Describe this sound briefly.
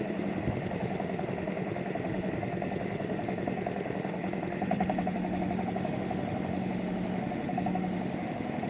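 Lister-type diesel engine on an irrigation water pump set starting up: a few uneven knocks as it turns over.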